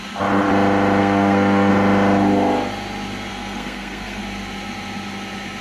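CNC vertical milling machine running its program. From about half a second in until near three seconds there is a loud, pitched whine while the cutter works the part; after that comes a steadier, quieter machine hum.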